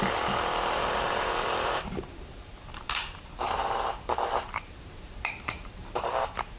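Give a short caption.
Small cordless electric screwdriver running in short spurts to back screws out of a plywood jig.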